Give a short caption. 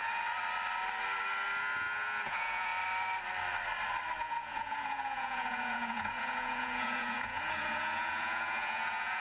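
Racing car engine heard from the cockpit at full race pace, its pitch climbing through the gears and dropping sharply at each upshift.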